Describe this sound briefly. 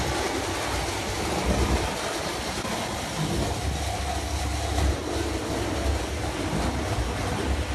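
Lionel O gauge toy trains running on three-rail tinplate track: a steady mix of wheel clatter and motor noise.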